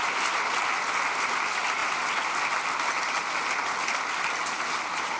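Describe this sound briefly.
A large audience applauding in a lecture hall.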